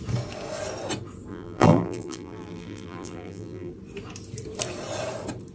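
Meat cleaver slicing through raw chicken breast on a granite countertop. A soft cutting rasp comes first, then the blade strikes the stone with a sharp, loud knock about one and a half seconds in. A second, lighter knock and more slicing come near the end.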